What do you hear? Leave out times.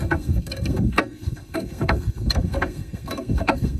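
Hand tools working a fastener on a Mercedes front suspension during removal of a stuck lower ball joint.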